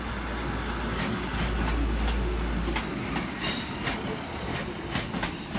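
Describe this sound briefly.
Class 156 Sprinter diesel multiple unit pulling away and passing close by.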